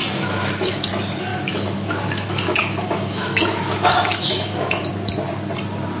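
Water poured from a glass over fingers, splashing and trickling into a small steel bowl on a steel plate, with scattered sharp clicks. A steady low hum runs underneath.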